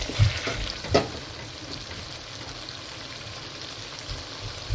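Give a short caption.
Lamb curry masala sizzling in oil in a clay pot, stirred with a spatula.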